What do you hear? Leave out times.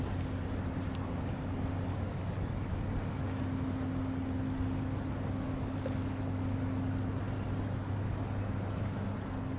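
Steady low drone of ships' engines as a passenger boat and a car ferry get under way, over the wash of their wakes.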